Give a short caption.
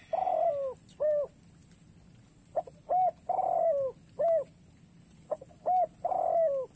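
Spotted dove (tekukur) decoy cooing.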